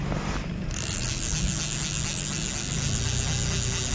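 Small outboard motor running on a boat. Over it, from about half a second in until near the end, a fly reel's ratchet clicks fast and continuously as line is wound in, then stops abruptly.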